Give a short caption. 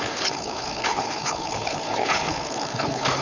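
Small electric motor humming steadily, with scattered short crackles and scrapes as the honey pots are poked open.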